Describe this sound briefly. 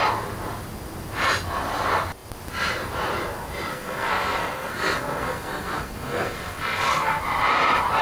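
Hand work at the blade hub under a tipped-over lawn mower deck: scattered metal clicks and knocks.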